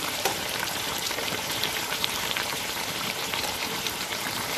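Chicken and vegetables frying and bubbling in a pot: a steady crackling sizzle with many small pops.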